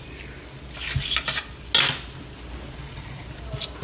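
Pencil scratching in short strokes on drawing paper, with a few sharp clicks and knocks as a clear plastic ruler is picked up and set down; the loudest knock comes about two seconds in.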